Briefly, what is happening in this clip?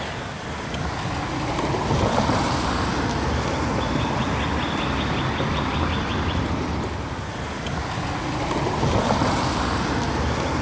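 Outdoor street ambience.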